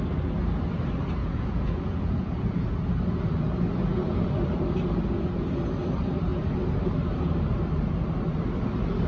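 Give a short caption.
Steady low rumble of road traffic and vehicle engines, with faint voices now and then.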